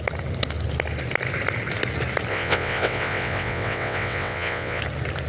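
Footsteps on a stage floor picked up by the stage microphones: a run of sharp clicks, about three a second, that stops about two and a half seconds in, over faint open-air crowd ambience.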